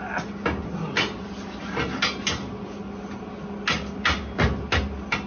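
Metal knocks on galvanized steel Unistrut channel as a piece is tapped to drive it into a frame that it won't quite fit. There are a few scattered knocks, then a run of about five harder blows, two or three a second, starting about three and a half seconds in.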